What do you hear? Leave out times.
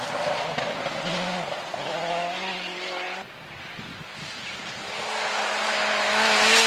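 Three World Rally Cars (a Subaru Impreza WRC, a Peugeot 206 WRC and a Ford Focus WRC) passing one after another at speed on a snowy gravel stage. Their turbocharged four-cylinder engines run hard, the pitch stepping down again and again at each gear change, with tyre and spray hiss.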